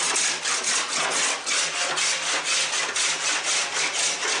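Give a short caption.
Small wooden-boat hand plane shaving the wooden strips of a kayak model's deck in rapid, repeated rasping strokes, fairing down the strips that were left thicker in places.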